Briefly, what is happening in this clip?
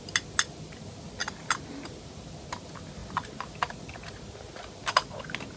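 Irregular light clicks and clacks from a hand working the moving parts of a die-cast alloy toy garbage truck and its plastic toy bin.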